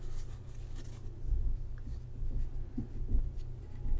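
Close handling sounds of a calabash pipe: fingers rubbing and scratching at a rolled-up pipe cleaner as it is worked into the pipe's cup, with a few light clicks.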